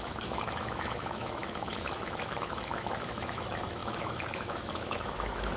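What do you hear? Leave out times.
Thick mutton curry bubbling at a simmer in a metal wok, a steady stream of small pops and sputters.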